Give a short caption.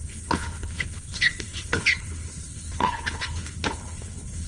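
Pickleball rally: paddles striking the plastic ball with a sharp, ringing pock, about seven hits at uneven intervals, with lighter taps between them.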